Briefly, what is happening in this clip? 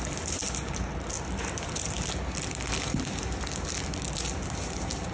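Six-week-old miniature schnauzer puppies at play.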